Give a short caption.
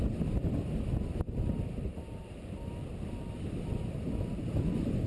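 Wind rushing and buffeting over the camera microphone of a paraglider in flight, a loud, gusty rumble.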